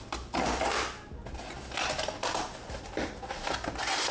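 Small kraft cardboard box being torn open by hand, with a loud rip about half a second in, then several shorter scrapes and rustles of cardboard and paper, and another loud tear near the end.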